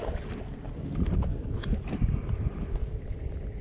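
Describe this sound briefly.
Wind buffeting the microphone on an open kayak, with scattered sharp clicks and knocks from handling the rod and gear on the hull.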